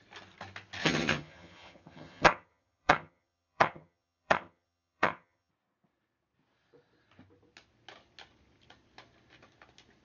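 A U.S. Optics SVS 1-6X rifle scope in its mount, smacked hard five times against a hard surface, the strikes evenly spaced about two-thirds of a second apart with a short ring after each. Before the strikes there is a rattle of the mount being taken off the rifle, and after them a run of light clicks as it is fitted back onto the rail.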